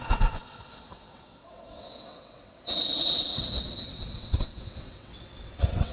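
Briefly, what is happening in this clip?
Basketball bouncing a few times on a hardwood gym floor.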